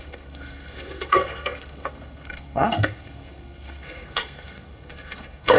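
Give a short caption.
Cast-aluminium upper oil pan of a Mercedes M156 V8 being worked loose and lifted off the engine block, with scattered metallic clanks and knocks.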